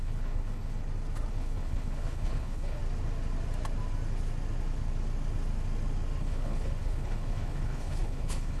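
Car engine idling while the car is stopped, heard from inside the cabin as a steady low rumble, with a few short clicks.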